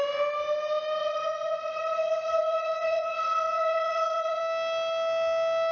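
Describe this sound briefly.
Electromechanical tornado siren sounding a fire department call-out.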